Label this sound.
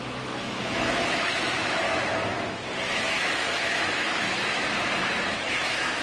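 machinery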